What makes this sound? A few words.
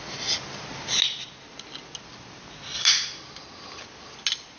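hiss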